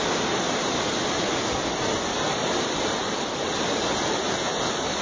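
Steady rush of a tall waterfall pouring into a river, with the current rippling over rocks below it.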